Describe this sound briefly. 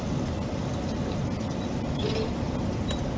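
Steady low rumble of farm machinery at work: a tractor pulling a strip-till toolbar and air cart through the field, its row units cutting strips in the soil.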